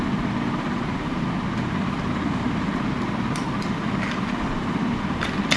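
Steady background noise of a room or street, with a few faint light clicks in the second half.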